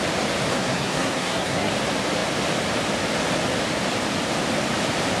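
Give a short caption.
River water pouring steadily over a low rock step into a small cascade, a constant rushing of white water.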